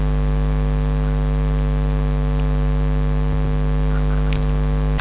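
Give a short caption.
Steady electrical mains hum with its overtones in the microphone.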